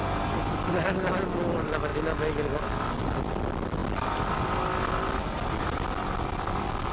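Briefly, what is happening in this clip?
Sport motorcycle ridden at speed on an open road: steady engine note under heavy wind rush on the microphone.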